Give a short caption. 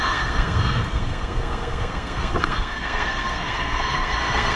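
Strong gusting wind roaring over an action camera's microphone while windsurfing at speed over choppy water, a steady loud rush with heavy low rumble.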